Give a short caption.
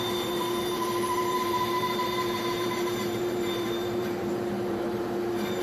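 Powermatic vertical band saw and its shop vacuum running together: a loud, steady machine drone with a strong held hum and a high whine over it.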